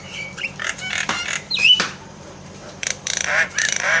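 Javan myna calling: a run of chattering notes, a sharp rising whistle about two seconds in that is the loudest sound, then a harsh, rasping call repeated over the last second and a half.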